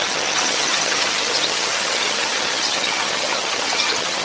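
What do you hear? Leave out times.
Steady rush of a stream's running water.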